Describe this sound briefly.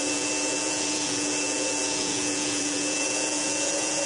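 Hoover Enigma Evo PU31 bagged upright vacuum cleaner running steadily, a constant whine over a hiss, while its hose nozzle sucks at a filter.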